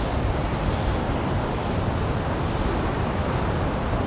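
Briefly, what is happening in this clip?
Steady rushing noise of a mountain stream or waterfall, with no breaks or distinct events.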